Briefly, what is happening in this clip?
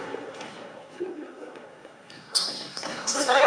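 A basketball bouncing on a hardwood gym floor during play.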